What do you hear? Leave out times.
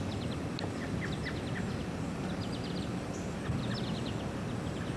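Outdoor ambience with birds singing: scattered chirps.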